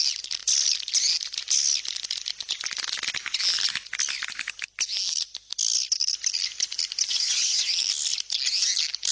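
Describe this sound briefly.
Recorded swiftlet calls: a dense, unbroken chorus of rapid, high chirping and twittering from many birds. It is a lure call ('suara panggil') of the kind played to draw swiftlets into a nesting house.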